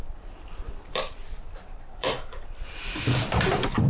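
A few sharp clicks of cutlery on dinner plates, then near the end a scraping rustle and a couple of low knocks as a chair is pushed back and someone stands up from the table.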